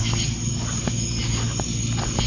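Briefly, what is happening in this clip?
Crickets chirping steadily in a high, continuous trill.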